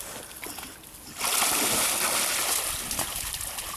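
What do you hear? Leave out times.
A dog splashing and wading through a shallow pond, churning the water.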